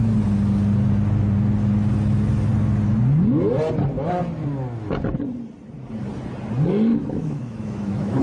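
Lamborghini Aventador's V12 idling steadily, then revved hard several times from about three seconds in, each rev rising sharply in pitch and dropping back.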